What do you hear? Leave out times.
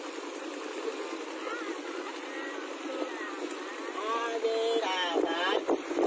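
Motorboat engine running steadily as a long wooden riverboat moves along, with water rushing past the hull.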